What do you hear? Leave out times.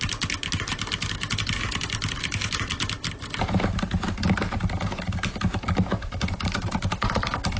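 Steady typing on a series of keyboards.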